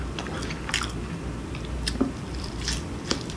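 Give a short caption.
A person chewing and biting into a burger, with many short, sharp mouth clicks scattered throughout.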